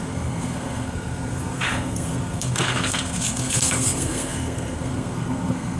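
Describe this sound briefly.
Paper rustling and sliding in a few short scratchy bursts as a cut-out collage image is handled and laid on a watercolour sheet, over a steady low hum.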